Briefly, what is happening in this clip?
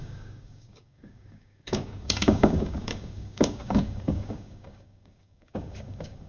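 Small plastic clicks, taps and knocks of a camouflage trail camera being handled as its memory card is fitted, coming in several short clusters with pauses between.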